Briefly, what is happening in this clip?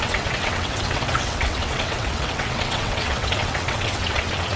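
Steady rain falling on tree leaves and the roof overhead: an even hiss made of many fine drop ticks.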